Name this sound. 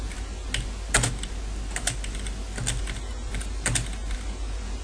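computer keyboard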